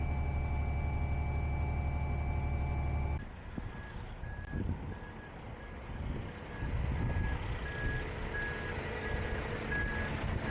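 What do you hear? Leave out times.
Roll-off truck's diesel engine revs up and holds steady at high revs with a steady whine while the hydraulic hoist unloads a dumpster.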